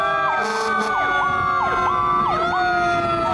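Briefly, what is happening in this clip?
Several fire truck sirens sounding together.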